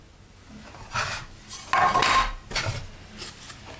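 Kitchen handling clatter: a metal spoon and a plastic butter dish knocking and rubbing as the dish is opened and picked up. There are a few short knocks, the loudest about two seconds in with a brief ringing clink.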